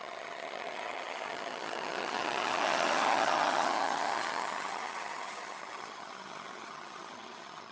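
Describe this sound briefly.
Two cars passing on a wet road after rain, each a swell of tyre hiss that rises and fades away.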